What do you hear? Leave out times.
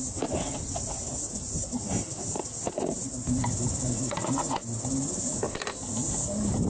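Steady high-pitched trilling of insects such as crickets, with scattered sharp clicks and taps through it.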